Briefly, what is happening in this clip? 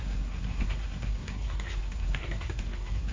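Steady typing on a Sugar65 mechanical keyboard with Outemu Silent Peach silent switches and ABS double-shot Cherry-profile keycaps. The sound is soft, muted tapping, with the fingertips striking the keycaps louder than the switches.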